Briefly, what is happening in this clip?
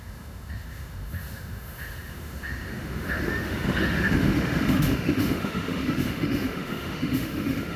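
Brightline passenger train passing through a turnout on the diverging route, its wheels clicking rhythmically over the rail joints and switch.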